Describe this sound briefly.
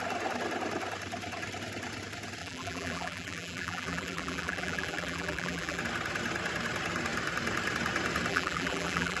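Metal lathe running, turning a welded workpiece down to bearing size.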